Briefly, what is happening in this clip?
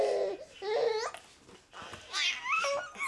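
A baby laughing hard in repeated bouts of belly laughter.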